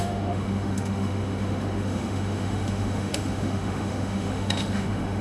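A few sharp, brief clinks of a steel knife and fork against a ceramic plate as steak is cut, about four in all, over a steady low hum.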